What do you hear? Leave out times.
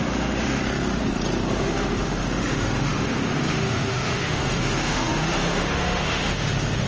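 Street traffic: vehicle engines running close by, a steady drone throughout.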